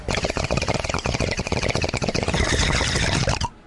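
Dense crackling noise made of many rapid, irregular clicks. It starts just after the beginning and cuts off suddenly shortly before the end.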